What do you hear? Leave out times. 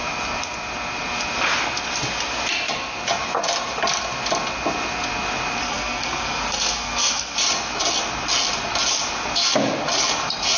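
Rear brake caliper bolts being run in and tightened with a ratchet wrench: a few separate metal knocks.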